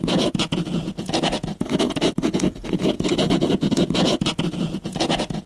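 Pen scratching on paper in quick, irregular strokes, like rapid drawing. It cuts off suddenly near the end, and after a brief silence a steady low hum begins.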